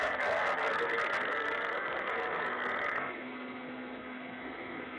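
Light aircraft's piston engine and propeller heard from inside the cabin in flight: a loud, steady drone with a constant low hum. About three seconds in it becomes quieter and duller.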